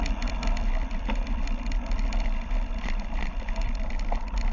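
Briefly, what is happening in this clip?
Mountain bike descending a rough dirt and gravel mountain road at speed: steady wind buffeting the microphone with tyre rumble, and scattered clicks and rattles from the bike throughout.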